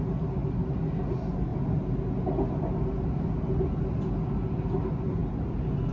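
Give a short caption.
Inside the car of a Siemens Inspiro metro train running at speed on an elevated track: a steady low rumble of wheels on rail with a steady mid-pitched hum. A faint high tone comes and goes.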